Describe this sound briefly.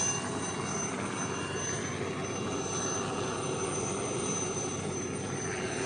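Helicopter turbine and rotors running steadily: a continuous rush with a constant high whine.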